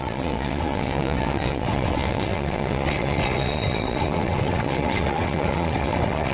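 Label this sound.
train horn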